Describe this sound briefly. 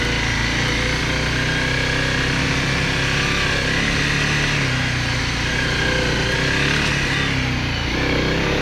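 Honda CRF250L Rally's single-cylinder engine running steadily as the motorcycle is ridden.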